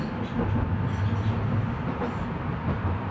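Ganz-MÁVAG metro car of Budapest's M1 line running through the tunnel, heard from inside the car: a steady rumble broken by a few sharp clicks.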